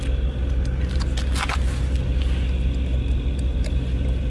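An engine running steadily with a low, even hum, and a few light clicks about one and a half seconds in.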